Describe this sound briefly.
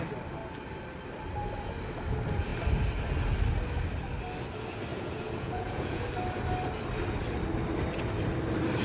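Alco RS11 diesel-electric locomotive approaching along the track, its engine and wheels growing steadily louder as it nears.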